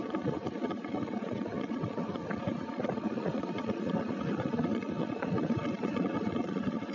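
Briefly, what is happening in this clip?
Motorcycle ridden along the road: wind rushing and buffeting over the microphone, mixed with the engine and road noise, as a steady rough rush.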